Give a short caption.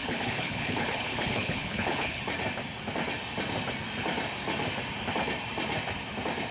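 Diesel-hauled express train approaching and passing at speed. After the locomotive goes by, a long rake of coaches clatters rhythmically over the rail joints.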